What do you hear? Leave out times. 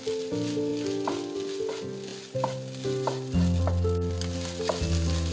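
Egg fried rice with shrimp sizzling in a nonstick frying pan as it is stirred and tossed with a wooden spatula, with many light taps and scrapes of the spatula on the pan.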